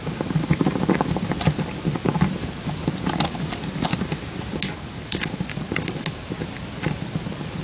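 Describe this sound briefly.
Dwarf hamster gnawing a shelled peanut: fast, irregular crisp clicks and crunches, sometimes in quick clusters, over a soft low rustle.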